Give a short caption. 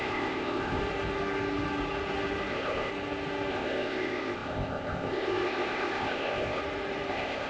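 R32 subway train running at speed, with a steady rumble and clatter of wheels on the rails.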